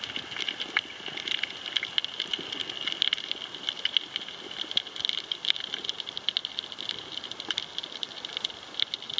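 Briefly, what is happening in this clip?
Underwater coral-reef crackle: a dense, irregular patter of tiny clicks, the background sound typical of snapping shrimp on a reef.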